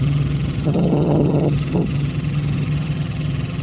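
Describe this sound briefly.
Small motorcycle engine running steadily while riding along a paved road, with a few brief louder swells.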